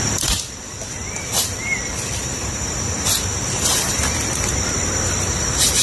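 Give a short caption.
Dry twigs being snapped and handled.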